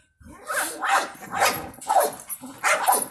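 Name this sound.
dog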